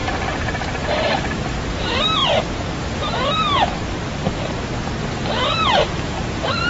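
Newborn kittens mewing: five short, high-pitched cries, each rising then falling in pitch, spaced about one to two seconds apart and faint.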